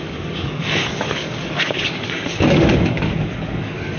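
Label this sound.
elevator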